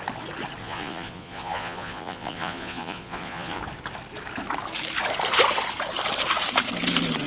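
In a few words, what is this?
wading water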